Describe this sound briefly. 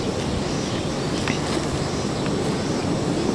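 Steady open-air ambience.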